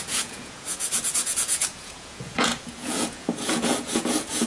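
Hand nail file rubbing back and forth over the edges of artificial full-cover tip nails in quick short strokes, about ten a second, in bursts with brief pauses. A single sharper knock comes about two and a half seconds in.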